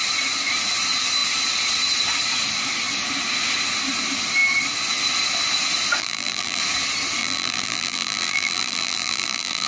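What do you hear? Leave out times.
Large vertical band saw running and cutting through a wooden slab: a steady hissing whine with a constant high tone, and a few knocks of wood on the table.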